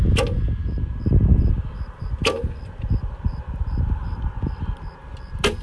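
Three traditional bow shots about two to three seconds apart, each a sharp snap of the string as an arrow is loosed toward a distant clout target.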